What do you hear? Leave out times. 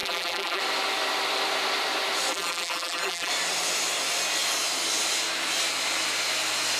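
Portable jobsite table saw running and ripping a sheet of birch plywood into strips.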